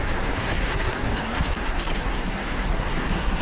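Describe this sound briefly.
Wind buffeting the microphone over the steady rumble of bicycle tyres rolling along a muddy dirt path, with a few faint clicks and rattles from the bike.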